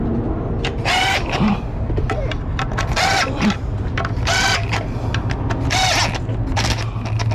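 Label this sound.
cordless drill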